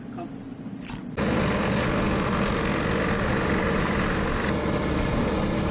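Outboard motor of an inflatable dinghy running steadily under way, with wind and water noise. It cuts in abruptly about one and a half seconds in, after a short quiet stretch.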